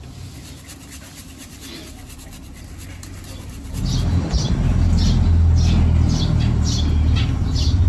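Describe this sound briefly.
Handling sounds as laundry is loaded into a top-load washing machine tub.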